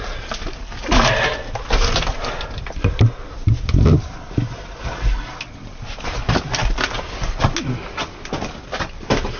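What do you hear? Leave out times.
Loose rock and gravel crunching, clattering and scraping as someone scrambles over rubble, in irregular knocks and shuffles.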